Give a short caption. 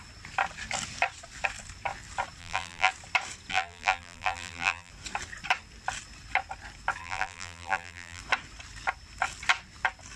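Water buffalo cropping and chewing grass.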